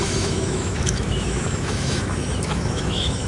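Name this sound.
outdoor ambience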